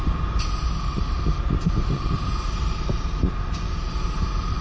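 High air hiss from a paint spray gun laying down a white base coat, changing with each pass about every second or two, over a low rumble with a few soft knocks.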